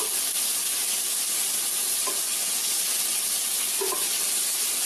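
Marinated mushrooms and bell peppers sizzling steadily on the hot plate of a Hamilton Beach indoor electric grill, with a few light clicks of metal tongs: one near the start, one about two seconds in, and two close together about four seconds in.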